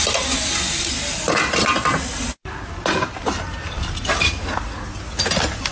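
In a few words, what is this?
furnace tongs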